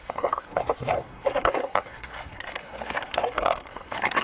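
Irregular dry taps, scrapes and crackles of a dried horseshoe crab shell being handled and shifted against granite rock.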